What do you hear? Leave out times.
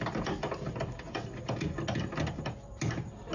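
Socket ratchet clicking in quick runs of ticks as a 10 mm bolt is undone.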